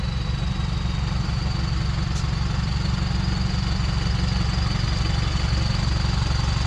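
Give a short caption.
Diesel engine of a stuck 4x4 pickup running steadily under load, blowing black smoke as it tries to drive out of a deep mud hole.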